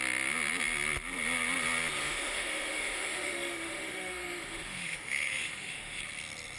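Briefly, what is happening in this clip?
Racing quad's engine heard from on board, revving up and falling back again and again as the rider works the throttle round a dirt track.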